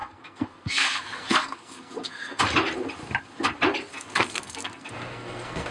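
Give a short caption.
Laundry being handled in a clothes dryer drum: rustling fabric and repeated knocks and clunks against the drum.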